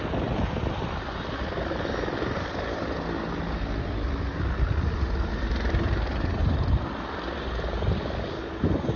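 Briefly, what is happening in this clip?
Car driving along a road: steady engine and road noise rumbling.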